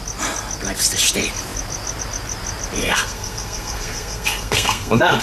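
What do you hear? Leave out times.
Crickets chirping in a fast, even, high pulse that runs on steadily, with a few short knocks and rustles of movement.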